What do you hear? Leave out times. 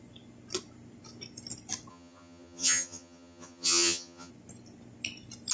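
Close-up mukbang eating sounds: a person chewing and smacking on milkfish sinigang and fresh raw vegetables, with irregular wet bites and mouth clicks and a few louder smacks.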